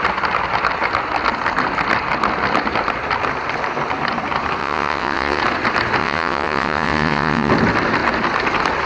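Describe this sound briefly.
LEGO train running along plastic track, heard from a camera riding on the train: its motor and gears whirring and the wheels clattering in a steady rattling hiss full of fine rapid clicks.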